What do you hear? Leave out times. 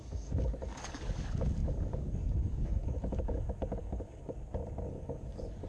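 Wind noise on the microphone, with water splashing and lapping against a kayak's hull as a hooked trout thrashes beside the boat.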